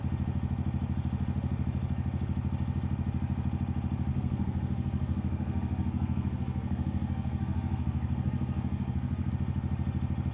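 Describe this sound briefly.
A boat engine running steadily at constant speed, a loud, even low drone that does not change.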